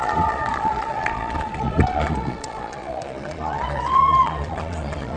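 Outdoor street ambience: people's voices talking, with the regular short clicks of footsteps walking on pavement.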